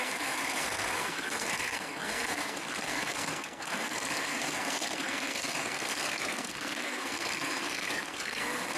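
Corded handheld electric blender running steadily, its motor whirring as the blade churns through dry bath bomb powder in a bowl, the loudness rising and dipping a little as it is worked through the mix.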